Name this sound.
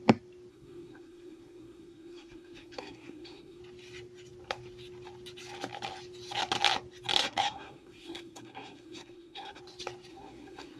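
cornstarch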